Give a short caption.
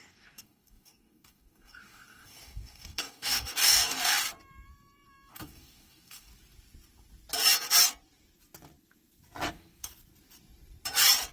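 Metal spatula scraping across a griddle in several short strokes.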